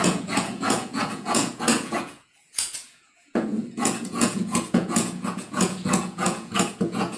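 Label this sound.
scissors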